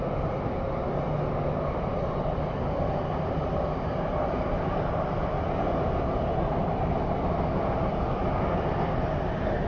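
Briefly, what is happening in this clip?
Tokyo Metro 7000 series train (set 7120F) running between stations, heard from inside the passenger car: steady wheel and running noise with no break or stop.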